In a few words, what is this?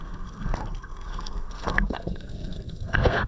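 spearfishing gear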